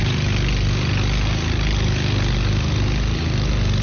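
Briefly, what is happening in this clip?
Walk-behind gas snowblower running steadily under load as it clears deep snow, its small engine holding an even, unbroken drone.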